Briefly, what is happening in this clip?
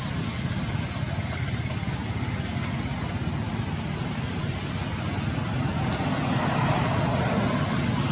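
Outdoor background: a steady low rumble of the kind distant road traffic makes.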